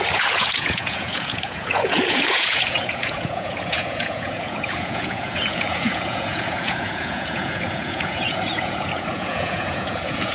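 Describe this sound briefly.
Shallow muddy water splashing and sloshing in several separate bursts as someone wades through it.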